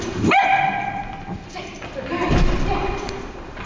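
A dog gives a single short, high bark about half a second in. About two and a half seconds in there is a dull thump.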